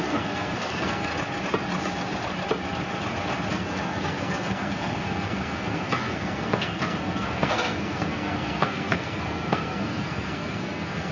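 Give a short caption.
Diesel locomotive working a train, its engine running steadily with wheel clicks over the rail joints.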